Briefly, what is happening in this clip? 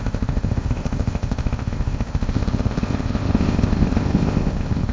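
Dirt bike engine running at low revs as the bike picks its way through dense brush.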